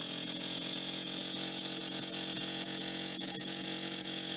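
Miniature two-cylinder double-acting model steam engine running on compressed air. It starts suddenly, spins up within a fraction of a second, then holds a steady fast hum with a hiss of escaping air. It gives a power stroke every 90 degrees of crankshaft rotation.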